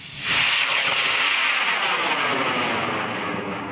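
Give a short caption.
Experimental N-class APCP rocket motor firing as a two-stage high-power rocket lifts off.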